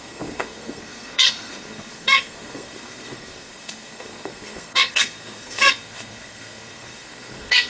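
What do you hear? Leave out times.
Aviary finches, zebra finches among them, calling.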